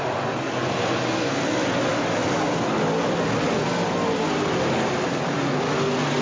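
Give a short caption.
Dirt-track semi late model race cars' V8 engines running hard as the field laps the track: a loud, steady engine noise that never breaks off.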